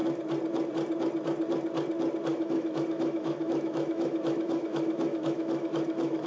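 Janome sewing machine stitching a wide, close zigzag with a fringe foot: a steady motor hum under a rapid, even ticking of the needle. It stops under a second before the end.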